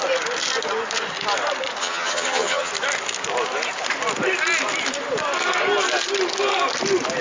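Indistinct shouts and chatter of rugby players at a scrum and spectators on the touchline, with scattered short clicks.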